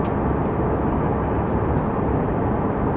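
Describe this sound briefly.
Steady roar of cabin noise inside a Canadair CRJ200 regional jet in flight: rushing air and its two rear-mounted General Electric CF34 turbofan engines, holding one even level throughout.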